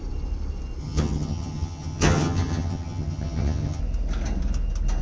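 Heavy diesel truck engine running at low speed as the tractor unit creeps forward. There is a sharp knock about a second in and a louder clank about two seconds in.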